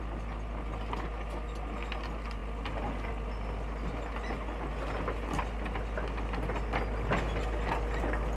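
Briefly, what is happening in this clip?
Excavator and truck engines running as the machines move off up a rough track, with scattered clanks and clicks. The sound grows slowly louder.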